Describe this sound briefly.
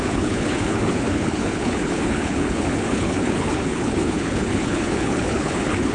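Water pouring over a dam spillway and churning in the river below: a steady, loud rushing of water.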